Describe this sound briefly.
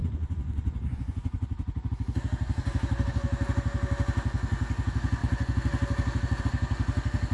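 ATV engine idling steadily.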